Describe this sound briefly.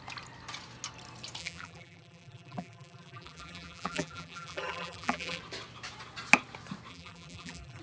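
A cleaver cutting raw pumpkin on a wooden chopping block.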